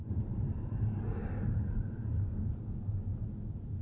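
Steady low rumble of a car's road and engine noise heard inside the cabin as the car slows, easing a little toward the end. A faint wavering higher tone rises and falls about one and a half seconds in.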